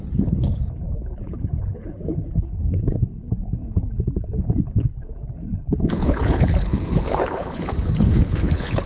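Muffled sloshing and rumble of lake water heard with the camera held underwater beside a kayak hull. About six seconds in, the sound opens up suddenly as the camera comes into open air: kayak paddle strokes splashing, with wind on the microphone.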